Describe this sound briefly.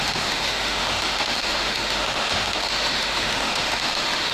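HO-scale model trains (a container freight train and an E5 Shinkansen model) running on KATO Unitrack: a steady rattling hiss of small metal wheels rolling on the rails, full of fine rapid clicks from the rail joints.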